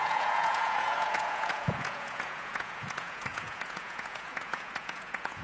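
Audience applauding, the clapping loudest at first and slowly thinning out.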